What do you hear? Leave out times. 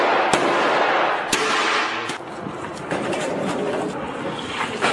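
Supercar engine and exhaust at speed.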